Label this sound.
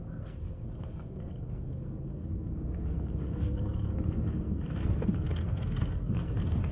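van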